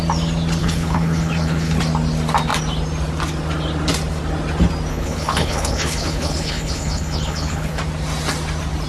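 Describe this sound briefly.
Birds chirping in the background over a steady low hum, with faint clicks and rustles of hands pushing broad bean seeds into compost-filled plastic cells.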